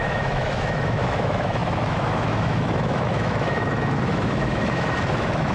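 Mil Mi-24 attack helicopter in flight: a steady turbine whine over a rapid, continuous chop from the rotor blades, cutting off abruptly near the end.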